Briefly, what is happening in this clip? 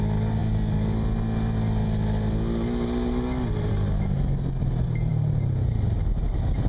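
Off-road vehicle engine pulling along a dirt trail, its pitch climbing and dropping again and again as the throttle and gears change.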